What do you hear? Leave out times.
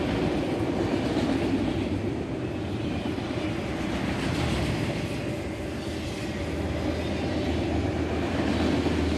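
Canadian National freight train approaching and passing.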